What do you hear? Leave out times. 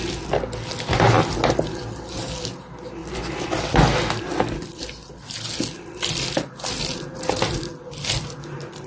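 A thick, mayonnaise-dressed salad of diced potatoes, pickles, carrots, peas and chicken being stirred in a bowl.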